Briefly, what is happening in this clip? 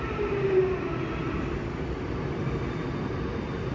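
Seoul Subway Line 7 electric train braking into a station.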